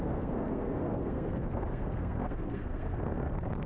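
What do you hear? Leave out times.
Wind buffeting the microphone in a moving vehicle, over the vehicle's engine and road noise, loud and steady.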